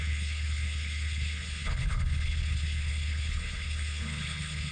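Haas VF-3 CNC mill cutting aluminum with an end mill under flood coolant: a steady low spindle-and-cutting hum over the hiss of coolant spray. About two seconds in there is a brief, louder, uneven burst of noise.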